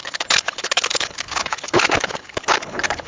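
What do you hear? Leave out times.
Scattered clicks and knocks of work around the car.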